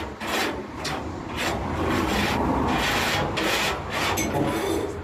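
Hand sanding of the boat's painted steel hull with sandpaper: rasping back-and-forth strokes about twice a second, turning into a faster, continuous scrubbing from about one and a half seconds in until near the end.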